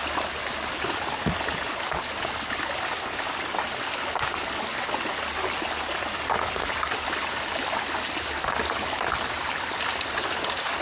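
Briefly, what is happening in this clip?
Lumps of iron ore knocking against each other as they are set down one by one on a pile: irregular sharp knocks, sometimes two or three close together, over a steady background hiss.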